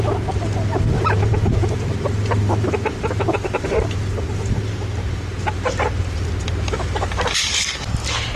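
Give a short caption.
A small flock of chickens, silkies among them, clucking softly as they forage, with scattered short clicks. A steady low hum runs underneath.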